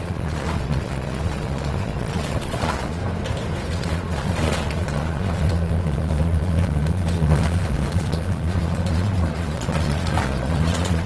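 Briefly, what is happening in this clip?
Scania Citywide CN280UB city bus heard from inside while driving: a steady low drone of engine and road noise, with occasional knocks and rattles from the bus body.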